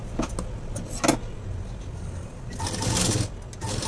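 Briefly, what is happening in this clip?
Domestic sewing machine stitching through cloth in two short runs.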